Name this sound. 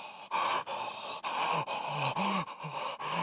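human breathing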